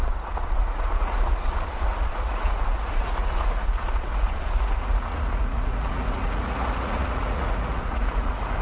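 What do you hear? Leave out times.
Steady road noise inside a moving car: a low engine drone and tyre noise.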